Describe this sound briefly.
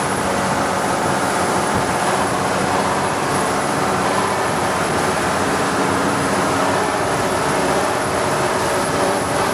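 Longtail boat engine running steadily at cruising speed, a constant drone under a steady rush of wind and water.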